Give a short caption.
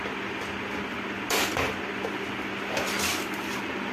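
Plastic snap clips of an HP LCD monitor's bezel and back cover clicking loose as a flat screwdriver pries the case apart: irregular sharp clicks and snaps, some louder than others, over a steady background hum.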